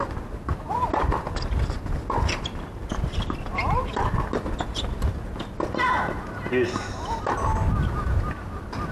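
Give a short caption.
Outdoor tennis doubles point: a low rumble of wind on the microphone.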